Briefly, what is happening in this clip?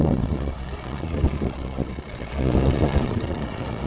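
Mahindra Bolero 4x4's diesel engine running at low speed as the SUV crawls over loose river stones and boulders, with occasional knocks as the tyres climb over rocks.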